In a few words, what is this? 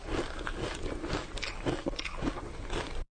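ice eating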